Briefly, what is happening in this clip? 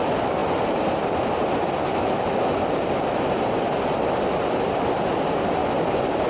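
Stream water rushing steadily through a shallow white-water riffle.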